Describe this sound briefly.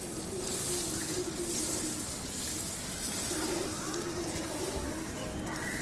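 Beef masala sizzling in a clay pot, an even hiss of frying, while a wooden spatula stirs it.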